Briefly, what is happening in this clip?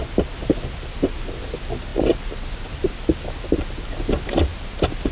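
Soft, irregular clicks and knocks picked up underwater in a creek through a GoPro's waterproof housing, coming in clusters with quieter gaps between, over a low steady rumble.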